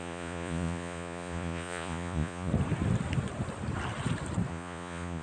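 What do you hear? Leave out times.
Muddy floodwater rushing fast in a torrent.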